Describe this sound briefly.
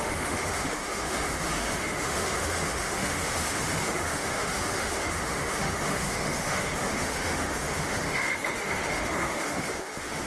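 Heavy storm rain and strong wind, a loud, dense, steady rush.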